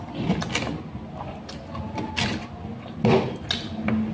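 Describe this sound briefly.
Metal spoon and fork clinking and scraping against a plate while cutting meat: a few separate sharp clicks.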